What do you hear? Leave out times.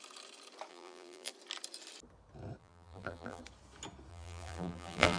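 Scattered light clicks and clatter of handling noise.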